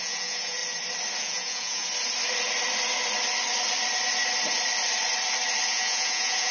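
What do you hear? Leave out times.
Sawmill saw running steadily and cutting through wood, a loud continuous rush with a whine whose pitch shifts slightly from time to time.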